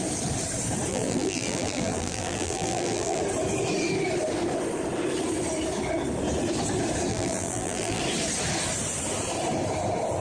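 Autorack freight cars rolling past: a steady rumble and clatter of steel wheels on the rails.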